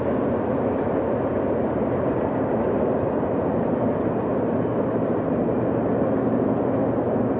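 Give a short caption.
Rolling noise of a freight train's rear cars, autoracks at the tail, moving away on jointed rail.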